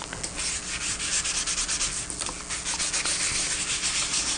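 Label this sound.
rubbing on paper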